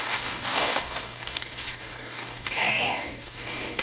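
Paper yarn ball bands and a plastic bag rustling and crinkling as they are handled, loudest in the first second or so.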